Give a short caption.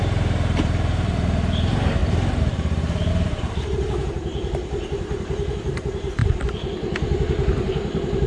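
Honda Activa 125 scooter's single-cylinder engine running as the scooter rides along, with road and wind noise. The sound changes abruptly a couple of times.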